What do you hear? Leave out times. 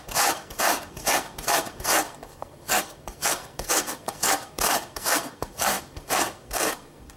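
Lemon zested on a metal hand grater.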